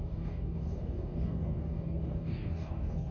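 Steady low rumble of road and engine noise heard inside the cabin of a car driving at highway speed.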